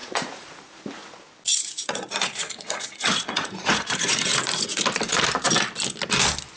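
A bunch of keys jangling and rattling while a key is fitted into a door lock and worked, a dense run of metallic clicks and chinks that starts abruptly about one and a half seconds in and keeps going.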